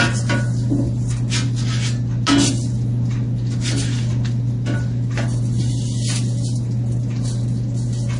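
Light taps and clatters of corn tortillas being turned by hand on a comal, with two sharper knocks, one just after the start and one about two and a half seconds in, over a steady low hum.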